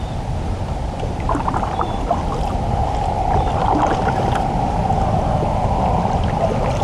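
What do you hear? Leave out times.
Kayak paddle strokes through shallow marsh water: uneven splashing and dripping off the blade with a steady trickling between strokes, and a few sharp knocks.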